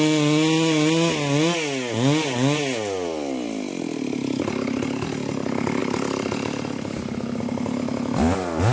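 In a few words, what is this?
chainsaw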